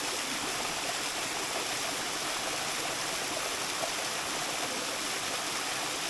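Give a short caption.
A small waterfall pouring down a rock face and splashing over the rocks of its stream.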